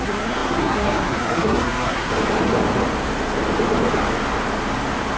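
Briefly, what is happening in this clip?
Hiroden 100-type tram car 101, a Taisho-style wooden streetcar, running along the rails, heard from inside the car.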